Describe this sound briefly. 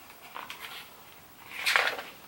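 Paper pages of a hardcover picture book being turned.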